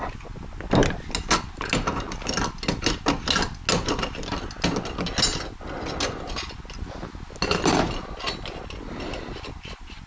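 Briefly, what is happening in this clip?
Irregular metal clicks and clinks of an adjustable wrench working the diffuser and trigger guard off a Titan LX80 airless spray gun clamped in a vise.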